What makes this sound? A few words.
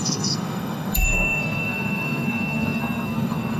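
bird, chime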